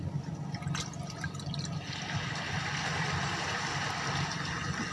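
Water trickling and splashing, growing louder about one and a half seconds in, over a steady low motor hum.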